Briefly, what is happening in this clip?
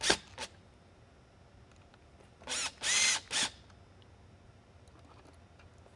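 Power screwdriver driving screws back into an LED lighthead's housing.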